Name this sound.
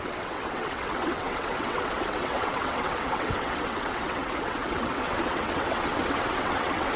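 running water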